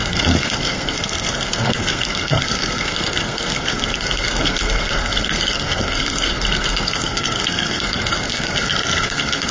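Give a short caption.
Underwater sound of a rocky reef heard through a camera housing: a steady hiss full of constant, irregular crackling clicks, the typical crackle of snapping shrimp on a Mediterranean reef.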